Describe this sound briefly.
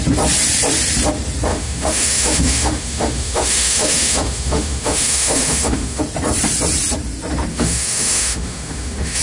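1889 Baldwin 2 ft gauge steam locomotive working slowly.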